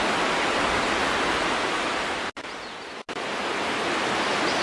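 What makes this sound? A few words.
ambient noise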